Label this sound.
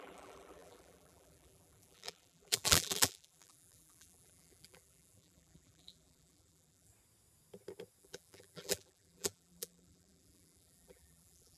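gunshot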